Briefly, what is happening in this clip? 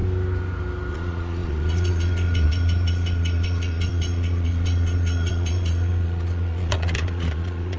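Steady low hum of an engine or machine running, with a few faint clicks.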